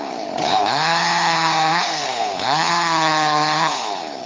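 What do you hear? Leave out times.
Two-stroke petrol chainsaw cutting through tree limbs.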